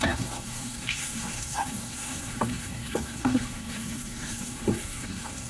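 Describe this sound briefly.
Tomato chutney sizzling gently in a frying pan while a wooden spoon stirs it, with scattered light knocks and scrapes of the spoon on the pan.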